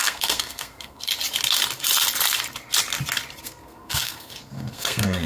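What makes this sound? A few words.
foil wrapper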